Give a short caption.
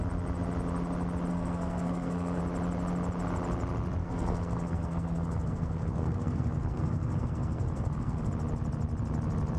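Gyrocopter in flight, heard from its open cockpit: the engine and propeller drone steadily. The engine note shifts a little in pitch a couple of times.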